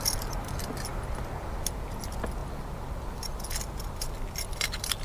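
Fishing tackle handled at close range: scattered light metallic clicks and jingles from the buzzbait's metal blade and wire rattling, over a low steady rumble.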